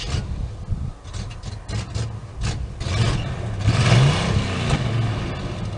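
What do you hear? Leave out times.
Chevrolet C10 pickup's engine revving hard while drifting.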